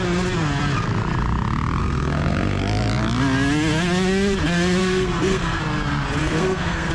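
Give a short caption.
Two-stroke motocross bike's engine at race pace, revving hard and backing off again and again.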